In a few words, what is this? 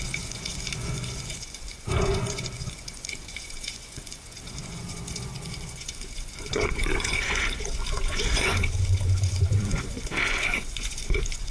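water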